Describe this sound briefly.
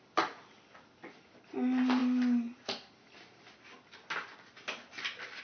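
A DVD case and its paper insert being handled, giving sharp clicks and light taps.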